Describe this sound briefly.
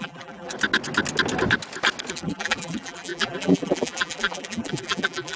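Flex-head ratchet clicking in quick runs of strokes as it turns the starter's top mounting bolt with a 13 mm socket on an extension, with short pauses between runs.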